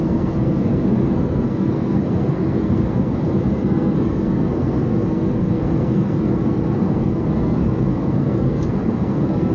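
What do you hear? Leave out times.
Cabin noise inside an Airbus A319 taxiing: a steady engine drone with one held tone over it, even in level throughout.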